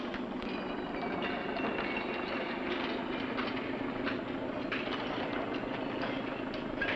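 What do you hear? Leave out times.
Port cargo-handling machinery working.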